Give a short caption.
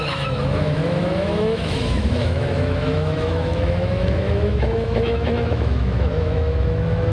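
Two drag cars accelerating hard down the strip side by side, their engines revving up through the gears, with the pitch climbing and dropping back at each shift.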